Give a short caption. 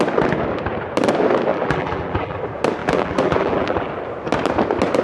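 Fireworks display: aerial shells bursting in a steady barrage.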